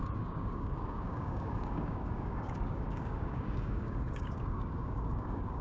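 Wind on the microphone, a steady low rumble, with water lapping and a few faint clicks.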